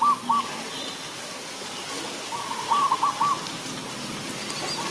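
A bird calling faintly: a short run of three or four even notes, repeated about every two and a half seconds.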